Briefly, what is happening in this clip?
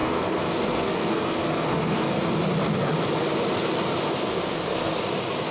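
Modified pulling tractor's engines running loud and steady, with a high whine slowly rising in pitch throughout.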